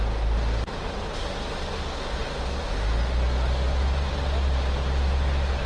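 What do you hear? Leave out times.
Steady low rumble of vehicle engines running.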